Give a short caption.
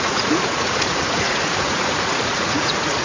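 Rocky mountain stream rushing over stones, a steady hiss.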